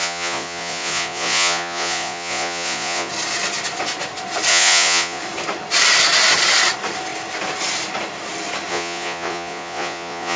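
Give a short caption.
A freight train of loaded Chichibu Railway Woki 100 hopper wagons rolling slowly past, its wheels clacking over the rail joints. Several short, loud, high-pitched noises rise over the steady rumble.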